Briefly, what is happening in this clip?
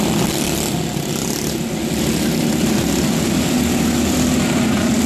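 Small racing engines droning steadily on a dirt track.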